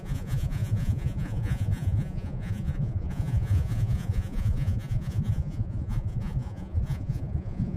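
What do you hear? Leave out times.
Black Sharpie marker scribbling back and forth on paper, colouring in a solid spot, with a couple of short pauses, over a steady low hum.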